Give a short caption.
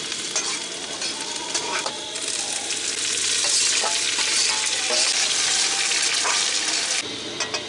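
Curry for sev bhaji frying and sizzling in a pan while it is stirred, the spoon clicking against the metal now and then.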